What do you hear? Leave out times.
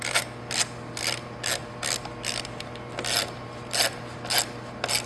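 Hand ratchet wrench with a socket being worked on a bolt of a lawn mower engine.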